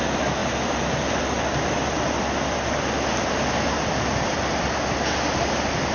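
Steady rush of flowing river water. Near the end, wind starts buffeting the microphone in low rumbling gusts.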